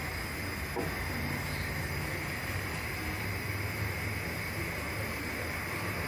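Steady air hiss of a compressed-air vacuum oil extractor drawing engine oil out through the dipstick tube, with one sharp click about half a second in.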